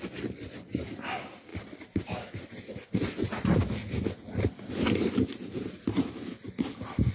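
Irregular rustling and crunching of hands pressing and stirring potting mix with perlite around a plant's roots, in short, uneven scrapes.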